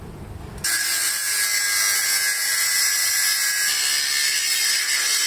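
Angle grinder cutting through the steel rods of a wire grill grate: a steady high-pitched grinding that starts abruptly about half a second in.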